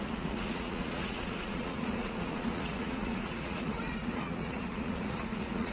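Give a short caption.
Steady running noise inside a moving vehicle at cruising speed: rushing wind and rumble with a constant low hum.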